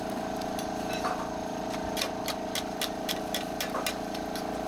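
Metal spatulas clacking and scraping on a steel flat-top griddle as scallion pancakes are scrunched and fluffed, many quick sharp clicks. Underneath runs a steady machine hum.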